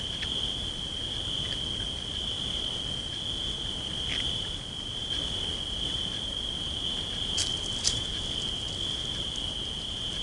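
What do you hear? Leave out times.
A cricket's steady, unbroken high trill runs on without pause. Short rustles of dry leaves, an animal stepping and foraging in the leaf litter, come now and then.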